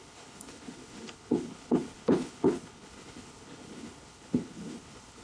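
Small squeegee working chalk paste through a silkscreen transfer on a wooden sign board: a quick run of four short, sharp strokes about one and a half seconds in, then two more single strokes near the end.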